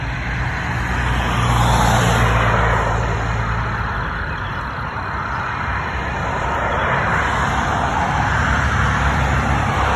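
Road traffic, cars passing: a rushing swell that peaks about two seconds in and another that builds toward the end, over a low steady rumble.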